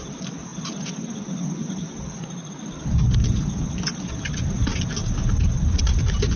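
Plastic wrap and bags crinkling and rustling in short crackles as protective film is peeled off the heater's metal parts. A low rumble comes in strongly about three seconds in.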